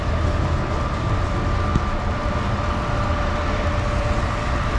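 A motor running steadily: a constant low rumble with a steady whine over it.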